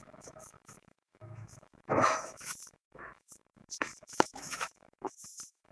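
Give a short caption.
Crepe paper rustling and crinkling in the hands as it is wound around a wire flower stem, in scattered soft crackles.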